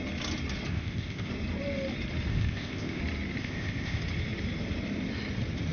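Steady low rumble of a water-balanced cliff railway car riding up its steep rails, with a faint steady high whine.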